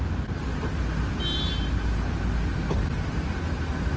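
Steady low motor-vehicle rumble, with a short high chirp about one and a half seconds in and a single sharp click near three seconds.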